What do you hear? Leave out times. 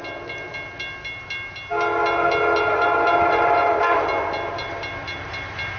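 Amtrak passenger train's horn sounding as the train approaches at speed.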